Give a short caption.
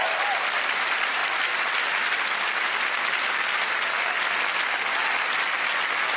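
Theatre audience applauding steadily after a ballet variation ends.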